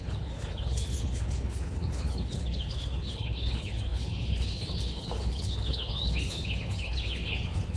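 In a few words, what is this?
songbird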